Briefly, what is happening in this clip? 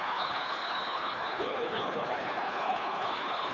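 Live game sound from a basketball arena: a large crowd's steady noise with a basketball bouncing on the hardwood court and short knocks of play. The sound changes abruptly several times as highlight clips cut from one to the next.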